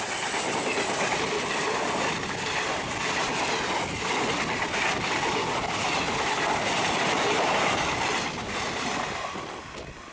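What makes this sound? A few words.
diesel train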